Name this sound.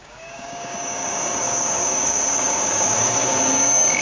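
lathe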